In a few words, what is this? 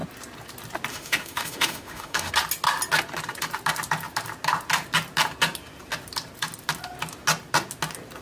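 strainer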